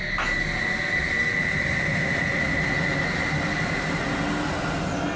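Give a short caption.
Rhein-Neckar-Verkehr M8C-NF tram, heard from inside: it stands with a low steady hum.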